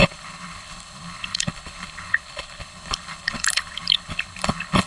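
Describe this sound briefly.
Underwater sound picked up by a Water Wolf fishing-line camera: a steady low hum with scattered sharp clicks and knocks.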